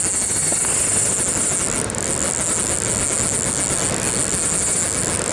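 A high, steady chorus of insects chirping, with a fine rapid pulse.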